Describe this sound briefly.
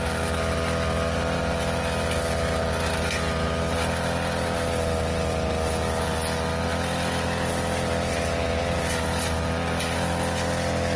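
Backpack brush cutter engine running steadily under load as its 45 cm blade cuts through waist-high cogon grass.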